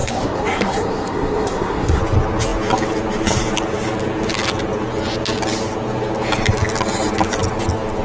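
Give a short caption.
Steady electrical hum on a headset microphone, with scattered soft clicks and rustles as the headset and mic are handled.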